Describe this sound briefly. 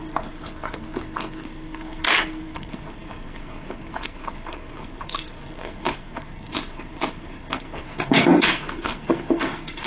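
Close-miked eating sounds of a mouthful of spicy instant fire noodles being chewed.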